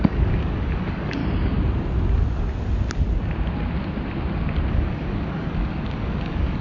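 Wind buffeting the microphone with a steady low rumble, with rain falling and a few scattered light ticks.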